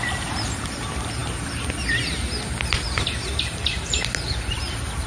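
Small birds chirping over a low, steady outdoor background, broken by three sharp clicks in the second half, each about a second apart.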